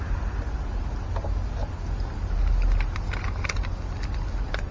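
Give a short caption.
Scattered small clicks and crackles of a plastic backing sheet of adhesive fastener dots being handled and dots peeled off.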